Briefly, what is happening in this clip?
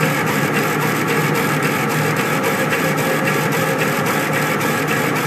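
Laser engraver at work, its head carriage shuttling back and forth in a fast, even rhythm over a steady mechanical drone as it rasters an image line by line.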